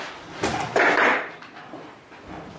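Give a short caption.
Clecos being pulled from and handled against the aluminium wing skin: a few sharp metallic knocks and clatters.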